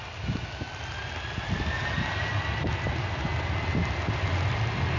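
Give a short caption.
Boeing 737-800's CFM56-7B turbofan engines spooling up to takeoff thrust.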